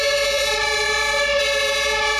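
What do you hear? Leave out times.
Two-tone fire engine sirens (German Martinshorn) from several vehicles sounding at once, their high and low notes overlapping into one steady, unbroken chord.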